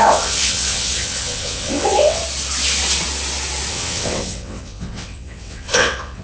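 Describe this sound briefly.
Kitchen faucet running into the sink while a plastic sippy cup is rinsed.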